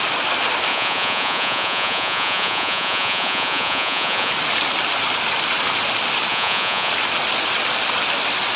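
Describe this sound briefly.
Water-wall fountain: water sheeting down a wall into a shallow pool.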